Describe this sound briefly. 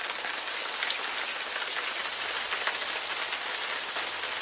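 Hard, heavy rain: a dense, steady hiss of falling drops.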